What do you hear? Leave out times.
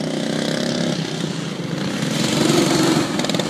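Several stock riding lawn mowers' small engines running flat out as they race past, their pitch rising and falling as each one passes.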